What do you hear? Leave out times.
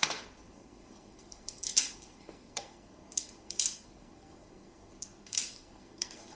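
A dry instant noodle block being broken and crumbled by hand into a bowl, crunching and crackling.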